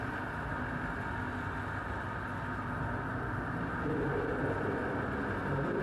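Steady rumbling, hissing drone from a sound-art installation, with faint pitched tones joining in about halfway through.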